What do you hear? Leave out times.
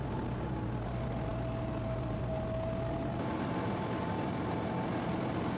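Semi-truck cab at highway speed: a steady diesel engine drone with road and wind noise heard from inside the cab.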